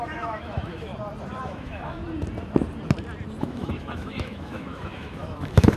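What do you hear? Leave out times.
A football being kicked on an artificial-turf pitch: a few sharp thuds.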